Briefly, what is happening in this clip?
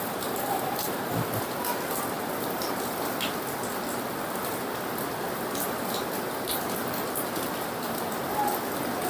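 Heavy rain falling: a steady hiss with many scattered sharp ticks of drops.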